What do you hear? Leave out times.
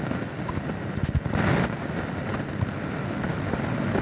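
Shortwave radio being tuned between stations: a steady hiss of static with crackles and clicks.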